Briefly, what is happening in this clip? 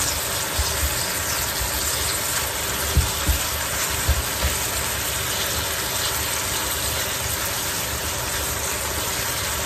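Apple slices sizzling steadily as they caramelise in a frying pan.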